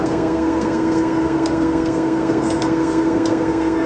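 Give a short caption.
Interior running noise of a Class 158 diesel multiple unit on the move: a steady drone from the underfloor engine and drivetrain with one constant tone, over a low rumble from the wheels, with faint scattered ticks and rattles.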